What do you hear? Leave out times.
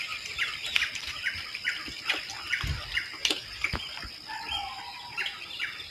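Birds calling in a rural morning chorus.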